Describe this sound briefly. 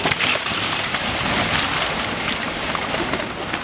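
Brick masonry and rubble falling as a long-reach demolition excavator brings down a building's wall.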